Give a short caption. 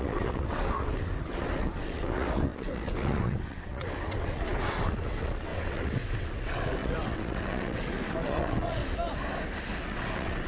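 Wind rushing over the microphone and tyre noise from a downhill mountain bike running fast on a dirt trail, with scattered knocks and clatter as the bike goes over bumps.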